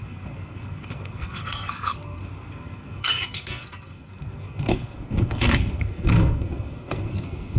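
Stainless knife and fork scraping and clinking against a plate, then a metal clatter about three seconds in as the knife is laid down on a granite countertop, followed by a few dull knocks.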